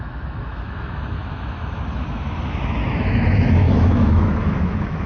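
A car passing close by: tyre and engine noise grows louder, peaks about three and a half seconds in, then fades as it drives off toward the tracks.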